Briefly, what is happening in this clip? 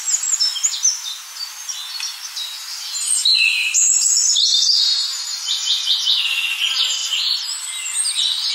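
Birds singing faintly: many short, high-pitched chirping and trilling phrases overlap.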